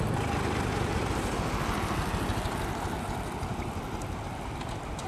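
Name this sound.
vehicle engine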